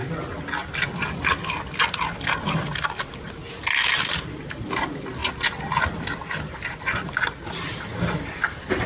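Giant panda chewing a bamboo shoot: a run of short, wet crunches and clicks as it grinds the stalk. A louder crunch lasting about half a second comes about three and a half seconds in, as it bites into the shoot.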